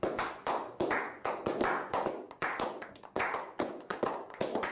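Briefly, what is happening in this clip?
Slow clap by a small group of men.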